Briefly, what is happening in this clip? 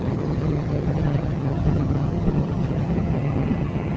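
R32 subway train running past at close range, a loud, steady rumble of wheels on rail and running gear.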